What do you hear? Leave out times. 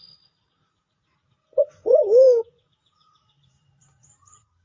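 Sulawesi black pigeon cooing.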